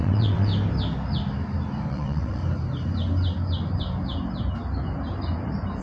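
A bird chirping in quick series of high, downward-sliding notes, about three a second, in two runs with a pause of about a second and a half between them. A steady low hum lies underneath.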